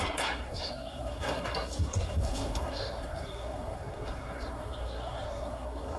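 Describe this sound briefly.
Great Dane puppies playing in a yard: a faint background with a few scattered light knocks and scuffles.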